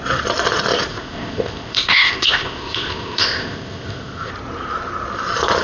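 A person's mouth sounds: a few sharp clicks and breaths, then a sip of hot coffee from a ceramic mug near the end.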